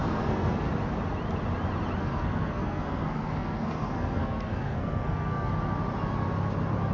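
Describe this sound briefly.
Scania V8 truck crawling past in slow heavy traffic: a steady low diesel engine rumble over road and traffic noise.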